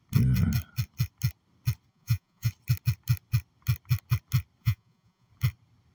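Typing on a smartphone's on-screen keyboard: a quick, irregular run of about twenty light clicks, one per letter, with a short pause near the end.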